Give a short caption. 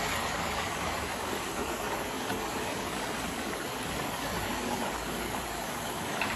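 Model ALCO diesel locomotives and cars running on three-rail tinplate track.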